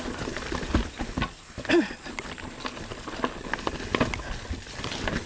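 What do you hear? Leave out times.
Mountain bike ridden over rocky, rooty singletrack: tyres rolling over dirt and leaves with irregular clatters and knocks as the bike bounces over rocks.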